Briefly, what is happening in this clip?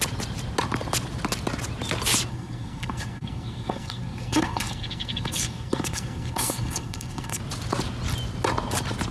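A tennis rally.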